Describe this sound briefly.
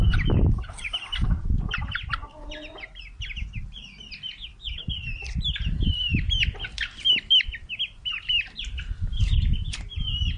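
Aseel chicks peeping constantly in a rapid run of high chirps, with a hen clucking low now and then.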